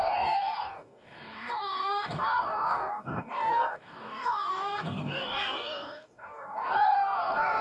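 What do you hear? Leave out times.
Tasmanian devil screeching and growling.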